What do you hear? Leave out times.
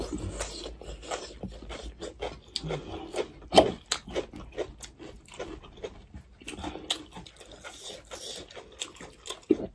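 Close-up mouth sounds of people eating: irregular chewing, lip smacks and crunches as raw red pepper is bitten and chewed with rice.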